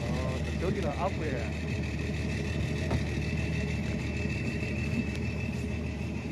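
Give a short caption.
Fishing boat's engine idling steadily.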